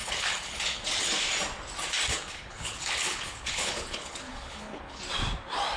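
Irregular knocks, clicks and clatter of handling in a workshop, with a louder dull thump about five and a half seconds in.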